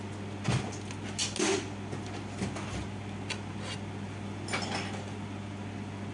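A few sharp knocks and clicks, then fainter ticks, as a circuit board and multimeter probes are handled and set down on a workbench, over a steady low hum.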